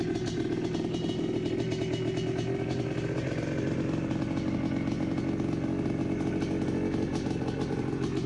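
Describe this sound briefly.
1982 Yamaha IT250's two-stroke single-cylinder engine, fitted with new Boyesen power reeds, running steadily after being kick-started.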